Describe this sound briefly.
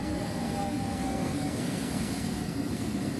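Trenitalia TAF double-deck electric train arriving through an underground station, its rumble growing steadily louder as it nears.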